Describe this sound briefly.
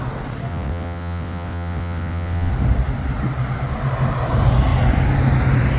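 City street traffic: a steady low engine rumble.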